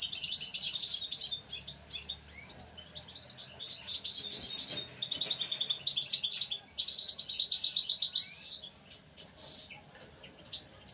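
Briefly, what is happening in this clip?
Goldfinches chirping.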